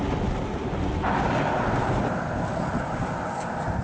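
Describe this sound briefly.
Highway traffic: cars and tractor-trailers going by on the road, with wind on the microphone.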